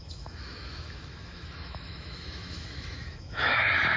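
A person's loud, breathy exhale through an open mouth, starting suddenly about three and a half seconds in, after a stretch of faint outdoor background with light rumble.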